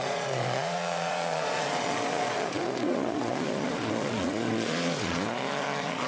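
Mega truck engine revving hard under full throttle. Its pitch dips and climbs about half a second in and holds high for about two seconds, then swings up and down several times as the throttle is worked.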